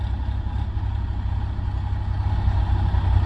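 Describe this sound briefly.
Heavy diesel machinery engine running.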